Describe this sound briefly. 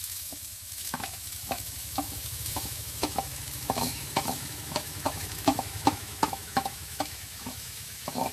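Grated coconut with curry leaves and shallot sizzling in hot coconut oil in a pan, being roasted for a curry masala.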